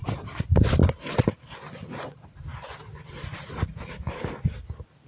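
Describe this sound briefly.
Close, scratchy rustling of chilli seedlings and soil being handled as they are pulled up by hand.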